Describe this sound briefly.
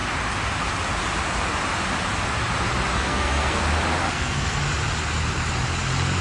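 Steady outdoor background noise.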